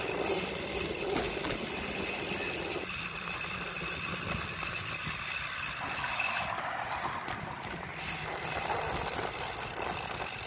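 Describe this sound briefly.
Steady wind rush and buffeting on the microphone of a phone carried on a moving bicycle, with tyre and road noise underneath.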